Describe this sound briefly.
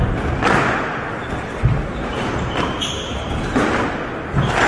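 A squash rally.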